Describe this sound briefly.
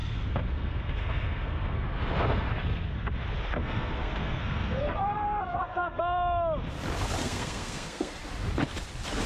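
Wind buffeting a small action-camera microphone and water rushing and spraying as wakeboards carve across the lake, in a loud, steady wash of noise that changes sharply at shot cuts. A few short yells rise and fall over it.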